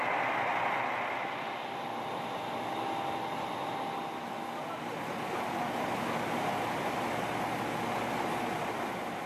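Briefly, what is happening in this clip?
Engines of a JR Shikoku 2000-series diesel express railcar running, a steady rumble, with faint voices in the background.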